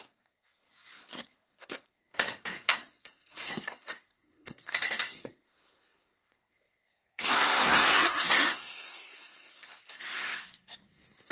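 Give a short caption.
Cordless drill driving screws into crossed square steel tubing: two runs.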